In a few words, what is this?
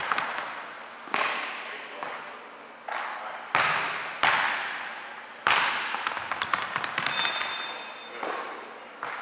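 basketball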